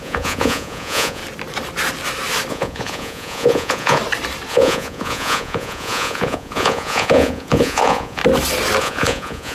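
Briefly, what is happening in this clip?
Hands kneading a soft flour-and-water dumpling dough in a plastic container: irregular soft pats, squishes and rubs of the dough against the plastic.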